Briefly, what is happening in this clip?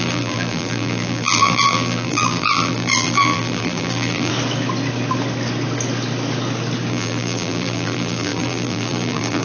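Saltwater aquarium's pump running with a steady low hum under a faint wash of circulating water.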